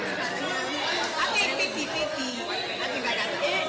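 Several women talking over one another: steady, lively overlapping chatter with no single voice standing out.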